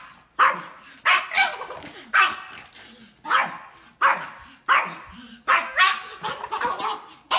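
A small shaggy dog barking over and over at a squirrel on the other side of a glass door: a steady string of about a dozen sharp, high barks, each less than a second apart.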